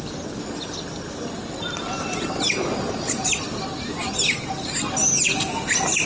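A run of short, high chirping calls, each falling quickly in pitch, beginning about a third of the way in and coming faster and louder toward the end, over a faint outdoor background.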